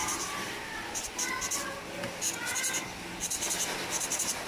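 Marker pen writing on a paper sticky note: a run of short, scratchy strokes, one after another.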